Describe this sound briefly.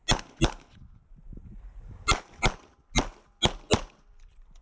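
Rapid 9mm pistol fire from a Glock 17 MOS.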